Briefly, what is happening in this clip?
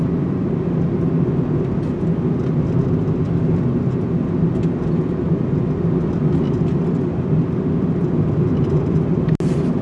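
Steady road and engine noise inside the cab of a Nissan NV200 van driving along a paved road.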